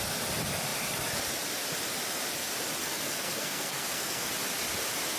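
Steady rush of falling water, an even unbroken roar with no pauses.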